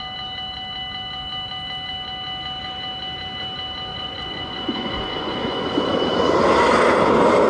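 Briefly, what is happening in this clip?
Dutch level-crossing warning bell ringing steadily while the red lights flash. A tram passes close by.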